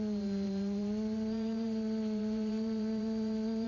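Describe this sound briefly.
An antique tractor's engine running, rough and noisy.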